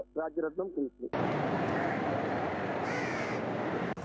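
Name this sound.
bus station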